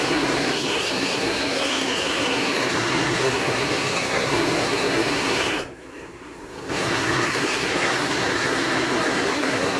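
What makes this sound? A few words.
propane torch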